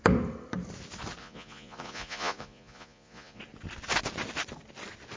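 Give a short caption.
Handheld microphone handling noise.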